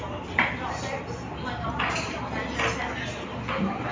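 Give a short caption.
Chopsticks clinking against a plate of pan-fried dumplings during a meal.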